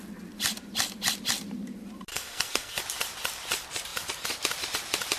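Airsoft electric rifles firing single shots in quick succession, each a sharp snap, about four a second from about two and a half seconds in. Before that, a steady low hum with a few scattered snaps.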